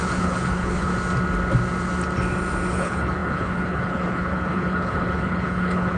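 A steady machine hum: a low drone with a thinner high whine over a soft even hiss, holding level with no change.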